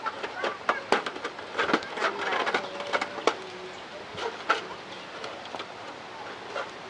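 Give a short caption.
Scattered sharp clicks and taps of scissors against a metal tray, with short bird calls over them.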